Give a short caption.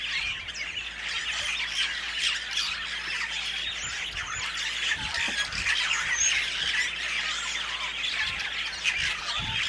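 Dense chorus of many wild birds calling and squawking without a break.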